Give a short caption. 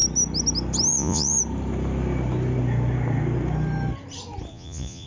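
Female kolibri wulung, a sunbird, calling.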